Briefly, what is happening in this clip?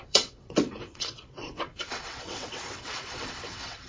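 Close-up chewing of crunchy food, taco salad with chips and Flamin' Hot Cheetos.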